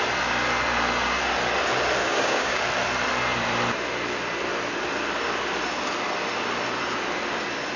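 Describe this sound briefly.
Dyson Ball Animal upright vacuum cleaner running steadily as it is pushed over carpet, a loud even motor whine and hum.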